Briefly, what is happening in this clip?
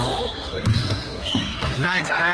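A basketball bouncing on a wooden gym floor in play, with short knocks throughout, among players' and onlookers' voices echoing in a large hall.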